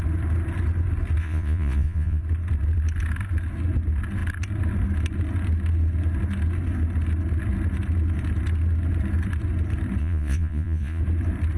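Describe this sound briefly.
Steady loud rumble of road vibration and wind picked up by a GoPro Hero 2 mounted on a bicycle's seat post while riding, with most of the sound a low drone.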